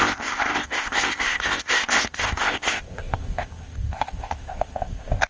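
Hand-operated vegetable chopper chopping garlic and onion: a dense run of rapid plastic rattling and clicking for about three seconds, then a few separate clicks and knocks.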